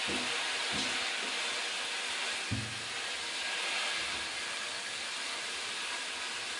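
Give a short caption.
Shower running inside a shower enclosure.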